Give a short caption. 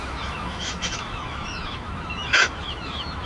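Outdoor ambience of birds calling over a steady low rumble.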